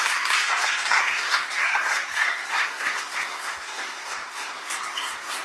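Audience applauding, loud at first and gradually dying down.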